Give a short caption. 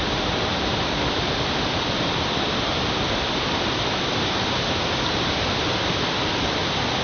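Steady rushing of falling water from a garden waterfall, an even wash of noise with no breaks.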